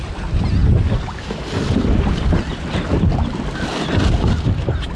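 Wind buffeting the microphone with a steady low rumble, over scattered light knocks and rustles of gear being handled in and around an inflatable dinghy moored at a floating dock.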